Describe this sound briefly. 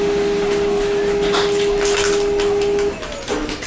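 A baseball card pack's wrapper being torn open by hand, crackling and crinkling in short bursts as the cards are pulled out.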